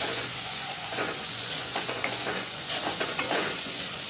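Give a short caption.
Masala paste of ground green herbs, tomato paste and spice powders sizzling in oil in a kadhai over high heat, as a wooden spatula stirs and scrapes it round the pan in repeated short strokes. This is the bhuno stage, frying the masala until it is cooked.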